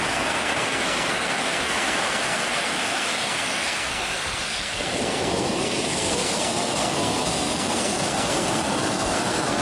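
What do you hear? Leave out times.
Ocean surf breaking on a sandy beach.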